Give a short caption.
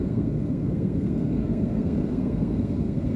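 Steady cabin noise inside a Boeing 737-800 on its descent to land: the hum of its CFM56 engines and the rush of air past the fuselage, mostly low in pitch, even and unchanging.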